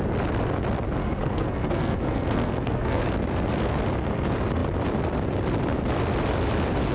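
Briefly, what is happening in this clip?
Steady, heavy wind buffeting on the microphone from riding at about 40 to 50 km/h, a dense low rumble with no distinct events.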